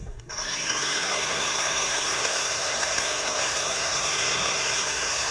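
DeWalt electric chainsaw spinning up about half a second in and running at a steady high whine as it cuts through a small log.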